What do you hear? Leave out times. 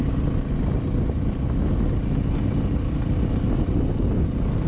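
Dirt bike engine running steadily while under way, heard on board the riding motorcycle, with a dense low rumble.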